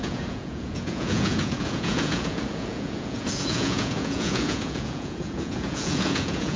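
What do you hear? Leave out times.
Freight train of enclosed autorack cars rolling past close by.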